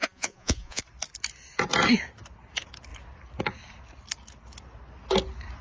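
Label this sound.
crab shell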